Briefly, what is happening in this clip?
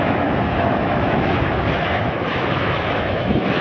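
Boeing 777 twin jet engines on final approach to land, a steady continuous jet noise with a faint whine in it.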